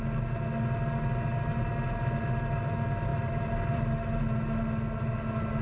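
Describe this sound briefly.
Honda Pioneer 700-4 side-by-side's single-cylinder engine running steadily as it cruises along a gravel trail, heard from on board, its pitch drifting gently up and down with the throttle.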